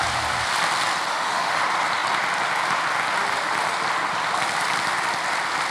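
Audience applauding steadily after a sung aria, the last of the accompaniment dying away in the first second. Near the end a few sharp single claps stand out.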